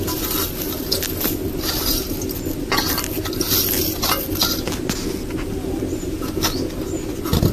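Fresh green herbs being handled and picked over by hand: scattered faint crisp snaps and rustles over a steady low hum.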